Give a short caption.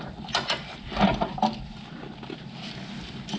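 A few scattered light metallic clicks and ticks of a wrench working the brake hard-line nut as it is snugged down onto the stainless brake hose fitting.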